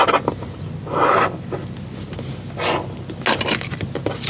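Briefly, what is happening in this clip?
Sheets of paper and card being handled and moved on a desk: short, irregular rustles and slides.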